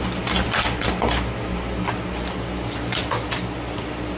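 Oracle cards being handled on a table: a few light clicks and taps, a cluster about half a second in and another pair about three seconds in, over a faint steady hum.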